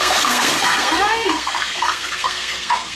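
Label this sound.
frying oil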